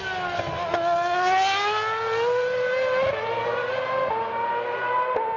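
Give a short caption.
Caterham CT01 Formula One car's 2.4-litre Renault V8 braking for a corner with quick downshifts, its high-pitched note falling.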